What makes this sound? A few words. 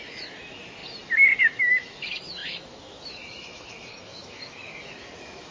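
bird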